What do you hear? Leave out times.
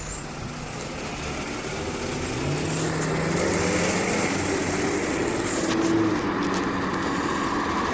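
Outdoor ambience with a motor vehicle going by.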